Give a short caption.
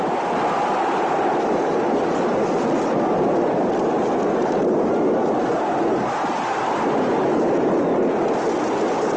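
Chariot race: a continuous loud rumble of galloping horse teams and chariot wheels on the track, with crowd cheering mixed in.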